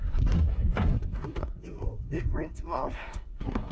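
Footsteps crunching on packed snow, with a low rumble that is loudest in the first second.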